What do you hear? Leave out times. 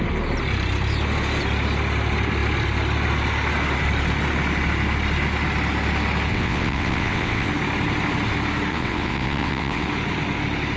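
Sonalika tractor's diesel engine running steadily under load as it pulls a rotavator through a flooded paddy field.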